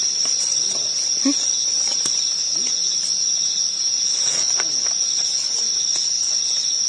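Steady high-pitched chirring of forest insects, an unbroken drone.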